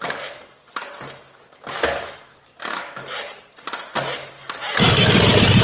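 Harley-Davidson V-twin motorcycle being kick-started: several kicks about a second apart, each a short burst of the engine turning over. About five seconds in it fires and keeps running loud and steady.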